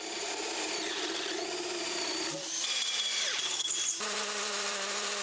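Cordless drill running under load, boring into steel and then into a wall, in quick cuts about two and a half seconds in and again a second and a half later; the motor's pitch rises near the end.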